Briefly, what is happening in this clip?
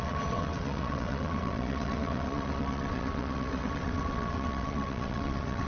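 Diesel passenger train approaching over a stone arch railway bridge, its locomotive engine giving a steady low rumble.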